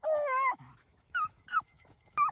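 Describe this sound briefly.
Beagles baying on a rabbit's trail.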